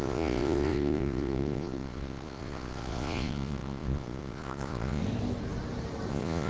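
Motor vehicles passing close by on the road. Their engine notes rise and fall in pitch, and the sound cuts off suddenly near the end.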